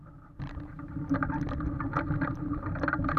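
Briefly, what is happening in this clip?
Water rushing and splashing along a small sailing dinghy's hull, with wind buffeting the camera microphone mounted on the boat.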